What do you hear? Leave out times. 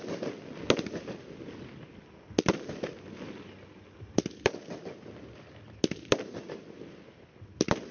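Fireworks display.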